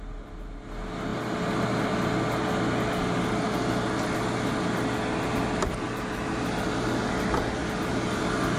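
Refrigerant recovery machine running steadily with a constant hum, pumping R-22 out of the old air conditioner into a recovery tank. It swells up about half a second in.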